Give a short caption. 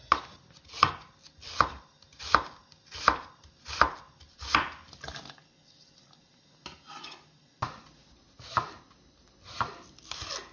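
Kitchen knife chopping onion and green onion on a cutting board.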